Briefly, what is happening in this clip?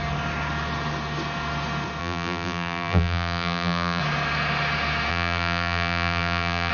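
Electric heat gun running steadily, its fan motor humming under a rush of hot air, used to heat water-soaked veneer so it softens and can be lifted.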